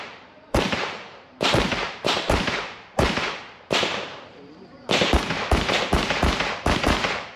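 A string of about eighteen gunshots fired at steel plate targets, each with a short echoing tail. They come about a second apart at first, then in a fast burst of about four a second over the last few seconds.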